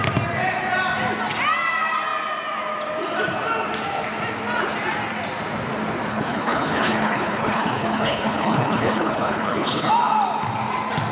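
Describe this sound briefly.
Live sound of a basketball game on a hardwood gym floor: the ball bouncing as it is dribbled, with players' voices calling out and a few short sneaker squeaks.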